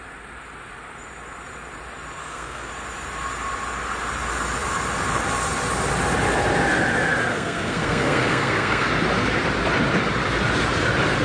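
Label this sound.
freight train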